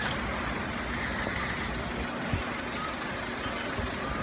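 Steady low rumble of road traffic idling at the closed crossing, with a faint constant hum. A single soft thump comes about two and a half seconds in.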